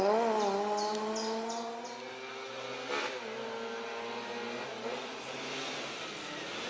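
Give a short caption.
Small four-cylinder engine of a Fiat Seicento race car weaving through a cone slalom, revving up hard and dropping back again and again as the driver lifts and changes gear.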